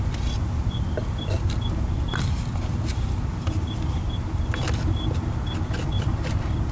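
A wooden stick stirring and knocking in a small clay pot, a scatter of light clicks and scrapes, over a steady low rumble. A short high chirp repeats about three times a second throughout.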